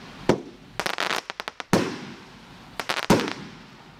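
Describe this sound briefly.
'Gator on Wheels' consumer fireworks cake firing shot after shot.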